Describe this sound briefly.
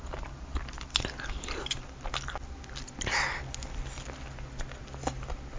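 Close-miked eating: repeated crunching bites and chewing of crispy food, many short crackly crunches throughout.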